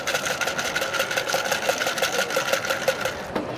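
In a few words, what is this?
cocktail shaker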